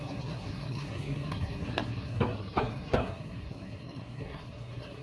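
A handheld tool knocking against a parked car's body: four sharp strikes in just over a second, about two seconds in, over a steady low hum.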